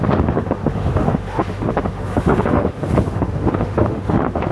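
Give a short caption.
Wind buffeting the microphone aboard a small motorboat under way at sea, with the boat's engine running steadily underneath and water rushing along the hull.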